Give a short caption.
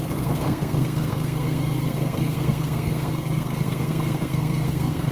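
The engine of the vehicle carrying the camera runs steadily as it travels along the road.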